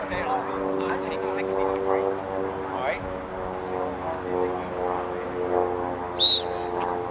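A referee's whistle gives one short, high blast about two-thirds of the way in, starting a lacrosse faceoff. Under it runs a steady engine drone, with a few shouted voices.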